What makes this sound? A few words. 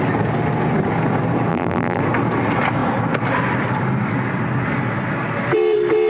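car horn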